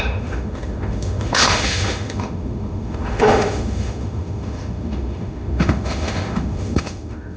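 Hard plastic knocking and clattering on a tiled floor as a baby monkey climbs over a plastic stool and pushes its plastic toy car: about five separate knocks, the sharpest and loudest a click about six and a half seconds in.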